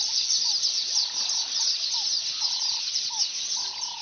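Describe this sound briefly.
A chorus of birds chirping: many short, quickly falling high chirps in a dense run.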